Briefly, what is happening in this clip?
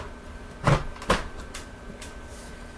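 Plastic clicks and knocks from a Hoover WindTunnel 2 upright vacuum being handled and its parts fitted back together, with the motor off. About a dozen irregular taps and snaps.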